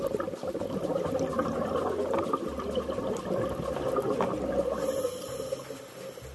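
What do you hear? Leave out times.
Scuba exhaust bubbles gurgling and crackling with a rush of water, heard underwater through a waterproof camera housing.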